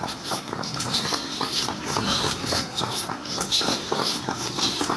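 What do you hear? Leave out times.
LEGO pneumatic V8 engine running on compressed air: a quick, uneven stream of air puffs hissing from its valves and cylinders, mixed with the clicking of its plastic parts.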